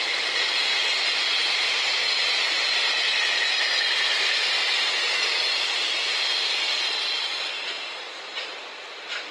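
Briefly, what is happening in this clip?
An EF210 electric locomotive and its long train of container wagons passing: a steady rolling rush of steel wheels on rail with a hiss.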